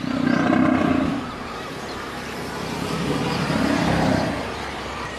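Lions growling and snarling as several lionesses attack a male, loudest in the first second and a half and swelling again from about three to four and a half seconds in.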